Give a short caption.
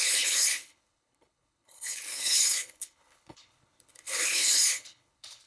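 Carbon-steel knife blade ground across the coarse 220-grit side of a wet Norton combination whetstone to reprofile the edge.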